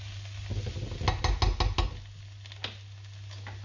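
Mushrooms, cherry tomatoes and onion sizzling in a non-stick frying pan as they are stirred with a silicone spatula. A quick run of sharp knocks comes between about one and two seconds in, then a single one shortly after.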